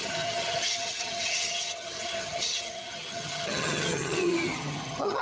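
KENT Storm handheld vacuum cleaner running with its crevice nozzle, sucking dust off a window sill, its motor giving a steady whine. A little under three and a half seconds in it is switched off and the whine falls away as the motor spins down.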